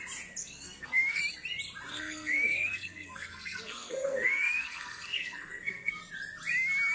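Many caged songbirds singing and chattering at once, with repeated clear rising whistles cutting through the dense chatter.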